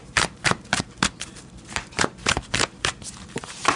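A tarot deck being shuffled by hand: a quick run of sharp card slaps and riffles, about three or four a second, the loudest just before the end.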